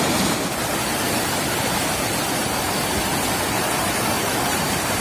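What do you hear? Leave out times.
Fast river rapids.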